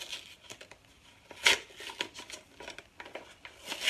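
Paper rustling and crinkling close to the microphone as a folded letter is unfolded and handled, with two louder rustles, one about one and a half seconds in and one near the end.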